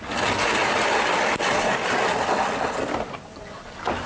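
Rapid, rough scraping on a lecture-hall blackboard for about three seconds, with a single sharp click partway through.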